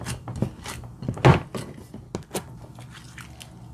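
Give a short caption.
Slime mixed with eyeshadow and glitter being kneaded and stretched by hand, giving a steady stream of small sticky clicks and pops.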